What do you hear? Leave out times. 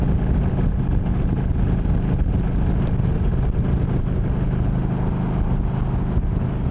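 Yamaha V Star 1300's V-twin engine droning steadily at highway cruising speed, with wind noise over it.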